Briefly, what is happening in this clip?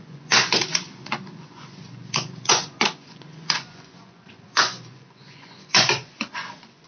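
Irregular sharp clicks and snaps as a plastic opening pick is worked along the seam of an Amazon Kindle's case, prying the bezel's plastic clips apart.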